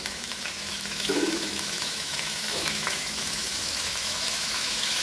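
Sliced shallots and garlic frying in hot oil in a wok: a steady sizzle that grows a little louder, stirred with a spatula.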